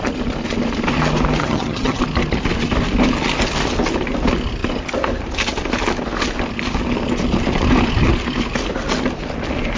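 Mountain bike riding over rough dirt trail: a steady rush of tyre and air noise, crowded with frequent rattles and knocks from the bike over bumps.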